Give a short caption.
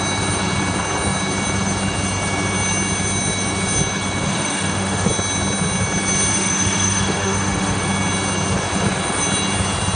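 Small Alouette-family turbine helicopter running on the ground with its rotor turning.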